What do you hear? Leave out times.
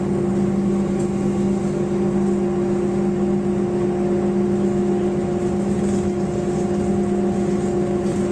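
MAZ-105 city bus heard from inside the passenger cabin as it accelerates.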